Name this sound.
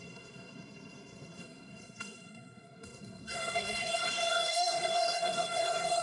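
vehicle horn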